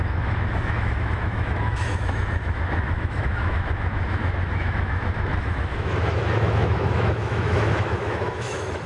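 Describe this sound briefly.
Freight train of tank cars rolling past at trackside: a steady, loud rumble of steel wheels on the rails, with a few brief sharp clicks from the wheels along the way.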